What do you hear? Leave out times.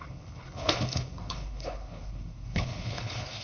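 Scattered clicks, taps and knocks from handling a hot glue gun and a decorated craft container on a table.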